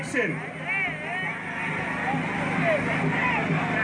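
A man speaking over a microphone and loudspeakers, with crowd babble behind him.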